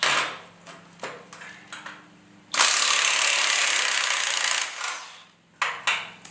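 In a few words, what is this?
impact driver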